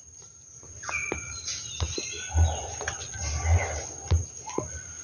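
Outdoor ambience with a few short bird chirps and scattered light knocks and rustles, including one sharp click near the end.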